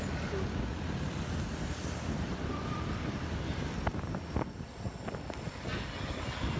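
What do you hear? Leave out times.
Steady low rumble of riding on a motorbike or scooter through town traffic.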